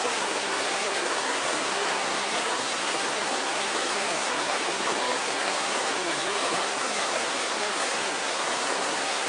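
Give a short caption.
Mountain creek rushing over boulders in whitewater rapids: a steady, even rush of water.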